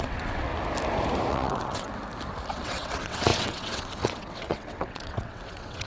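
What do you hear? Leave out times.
Phone-microphone handling noise with knocks, clicks and crinkling plastic.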